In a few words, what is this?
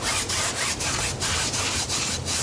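paintbrush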